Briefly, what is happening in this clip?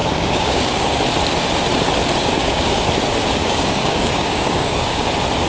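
Heavy rain falling on a paved street and nearby roofs, a steady, even hiss and patter.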